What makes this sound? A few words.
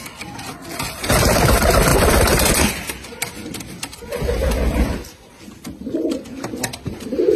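pigeon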